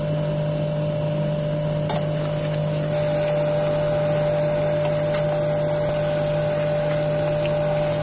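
Lokma dough balls frying in a pot of hot oil: a faint, steady sizzle over a low, steady hum, growing a little louder about two and a half seconds in as more dough goes in. A single sharp click about one and a half seconds in and another near the end.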